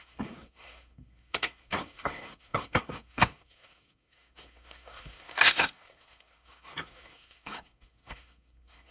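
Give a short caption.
Chef's knife cutting vegetables on a wooden cutting board: irregular knocks of the blade on the wood, with crisp slicing through shiitake mushroom, spring onion and red pepper. The strokes come unevenly.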